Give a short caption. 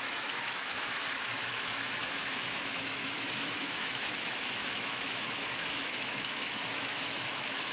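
Model train running on layout track: the wheels of a locomotive and a rake of hopper wagons rattle and click steadily over the rails and joints.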